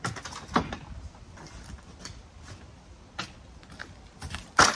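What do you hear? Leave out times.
Scattered knocks and clatter from dismantling a plastic shed and handling a metal step ladder as it is lifted, folded and carried.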